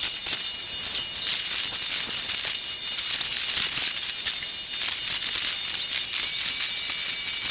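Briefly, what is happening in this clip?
Steady high-pitched hiss with dense crackling clicks, a few thin steady whistling tones and brief chirps: ambient quayside sound sped up with the time-lapse.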